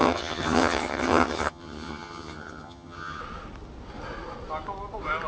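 Footsteps on a snowy street, with wind and handling noise on the microphone, then a sudden drop about one and a half seconds in to quiet outdoor ambience.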